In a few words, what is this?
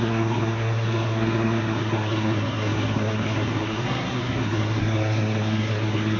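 lawn mower engine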